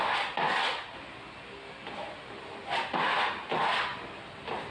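A hand tool or pad scraping and rubbing against wallpaper on a wall, in a few short, uneven strokes.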